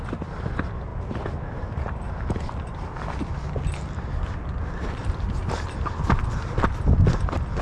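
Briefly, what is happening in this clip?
Footsteps on a rocky dirt trail, an irregular run of small knocks and scuffs as the camera is carried along.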